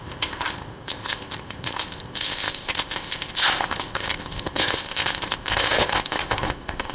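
Foil wrapper of a hockey card pack crinkling and tearing as it is ripped open by hand, a run of sharp crackles with the loudest rips about three and six seconds in.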